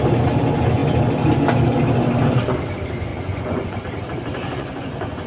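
LG fully automatic top-load washing machine spinning its tub fast near the end of a tub-clean cycle, with a steady motor hum. The sound drops somewhat about two and a half seconds in.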